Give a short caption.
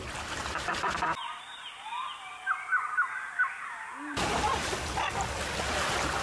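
Ducks quacking and giving honking calls, many overlapping.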